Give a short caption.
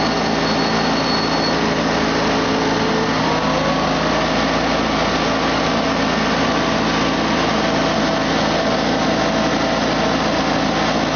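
John Deere X585 garden tractor engine running steadily under way while being driven along the road.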